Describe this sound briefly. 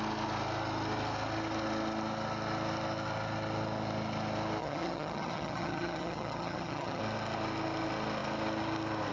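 Engine of a Bunton 36-inch hydrostatic walk-behind mower running steadily.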